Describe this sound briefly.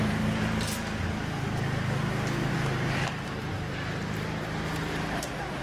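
An engine idling.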